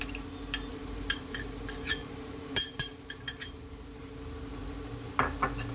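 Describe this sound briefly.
A glass bowl clinking and tapping against a black kadhai as sugar is tipped in.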